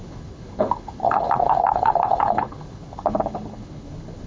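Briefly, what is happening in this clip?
Backgammon checkers and dice clicking on a wooden board.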